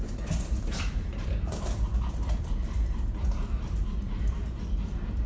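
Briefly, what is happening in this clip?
A small fluffy dog moving about close by, with irregular short breathy and scuffling sounds over a steady low rumble.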